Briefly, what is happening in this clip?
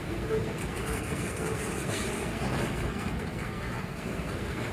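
Freight cars, covered hoppers and a gondola, rolling slowly past on the rails.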